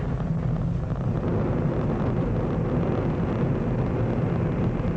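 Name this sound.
rocket launch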